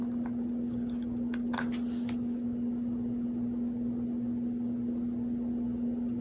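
A steady low hum, with faint clicks and taps of tweezers lifting and pressing sticker flags on paper. One sharper click comes about two seconds in.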